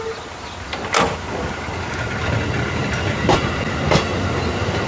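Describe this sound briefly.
Electric local train pulling away from a station platform, its running sound growing steadily louder as the cars pass.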